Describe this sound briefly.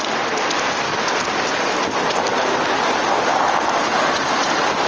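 Steady hiss of rain falling on wet pavement, growing a little louder through the stretch.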